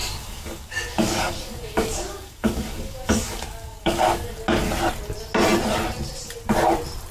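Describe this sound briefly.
Wooden spatula stirring cubed squash in a frying pan, knocking and scraping against the pan many times over the sizzle of the simmering sauce.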